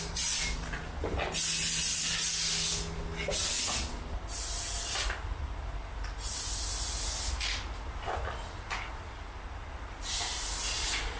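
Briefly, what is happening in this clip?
Aerosol spray paint can hissing in many separate bursts, most of them short.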